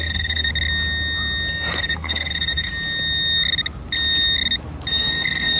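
Handheld metal-detecting pinpointer sounding a steady high-pitched alert tone as it is pushed through wood chips over a buried target, a small piece of wire, breaking off briefly twice.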